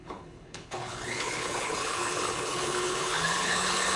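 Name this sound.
stand mixer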